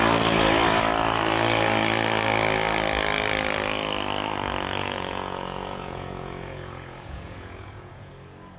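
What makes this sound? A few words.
vehicle engine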